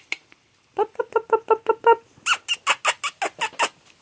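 Scottish terrier puppies, about three and a half weeks old, squeaking. A quick run of about eight short, lower-pitched squeaks comes a second in, then a run of higher, sharper squeals.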